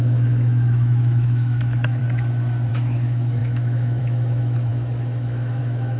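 Steady low hum, like a fan or appliance running, with a few faint clicks.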